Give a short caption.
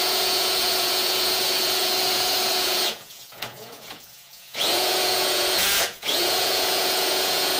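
Drill spinning a RIDGID FlexShaft drain-cleaning cable inside a blocked drain pipe, running in long stretches with a steady whine. It stops briefly a few times.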